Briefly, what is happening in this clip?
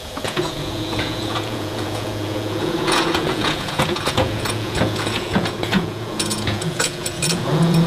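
Automatic multi-spindle tapping machine at work on steel oil-filter base plates: metal plates clink and clatter as they are set into the fixtures.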